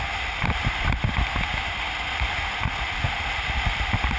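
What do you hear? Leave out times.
Wind rushing over the camera microphone and the street luge's urethane wheels rolling on asphalt at speed, with irregular low buffeting thumps.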